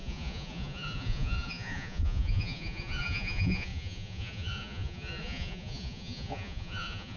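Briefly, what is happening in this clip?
Many birds chirping and calling from the aviaries, short repeated calls all through, over a low rumble on the microphone.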